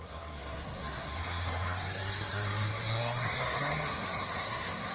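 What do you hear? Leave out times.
An 85 hp Chrysler outboard motor on a small speedboat runs at towing speed, its pitch rising and falling as the throttle changes.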